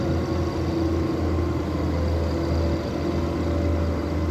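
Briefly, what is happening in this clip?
MAZ log truck's diesel engine running steadily, heard from inside the cab while the truck is towed slowly through mud.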